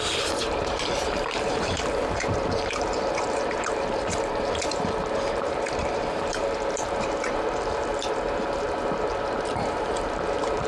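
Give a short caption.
Close-miked eating of boiled pork (suyuk): irregular wet mouth clicks and smacks of chewing, with a steady low hum beneath.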